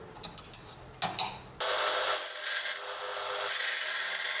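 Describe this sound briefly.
An angle grinder's cut-off disc cuts through a steel saw blade with a steady, high grinding noise.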